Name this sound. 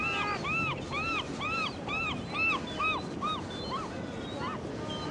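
animal call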